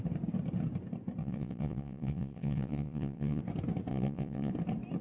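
Kerala temple fireworks (vedikkettu) barrage: a dense, continuous string of rapid explosions merging into a rolling rumble.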